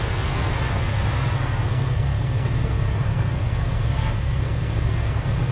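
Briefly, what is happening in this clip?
Motorcycle under way at speed: a steady engine drone under a constant rush of noise.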